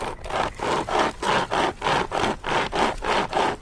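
Nordic Pocket Saw, a handheld chainsaw chain on webbing straps, pulled back and forth in rapid, even strokes through a rotten, punky log, each stroke a rasp of the chain's cutting teeth on wood. The sawing starts at once.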